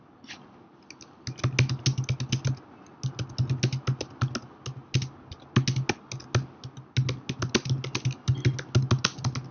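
Typing on a computer keyboard: quick runs of keystroke clicks with short pauses between words, starting about one and a half seconds in.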